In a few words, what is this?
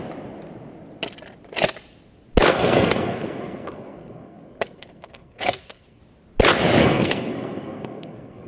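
shotgun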